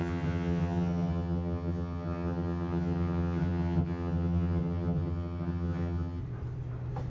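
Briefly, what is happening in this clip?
Overland truck's engine running steadily under way, with road and wind noise, heard from inside the open-windowed passenger cabin.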